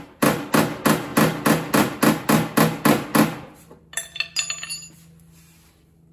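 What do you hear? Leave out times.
Body hammer striking the steel rear fender lip of a Mazda RX-7 FC, knocking the previously rolled lip back out.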